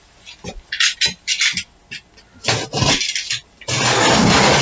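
Cardboard printer box being handled on a table: scattered rubbing and scraping, then a longer scrape lasting about a second near the end.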